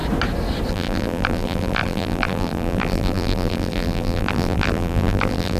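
Chalk writing on a chalkboard: faint, irregular sharp ticks as the chalk strikes and strokes the board, about one or two a second.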